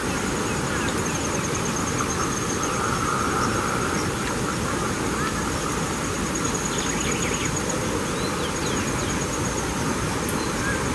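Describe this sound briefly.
An insect, cricket-like, trilling steadily with a fast high-pitched pulsing over a constant low hiss of forest ambience.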